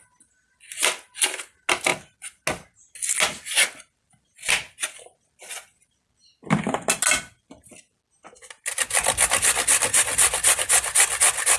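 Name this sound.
box grater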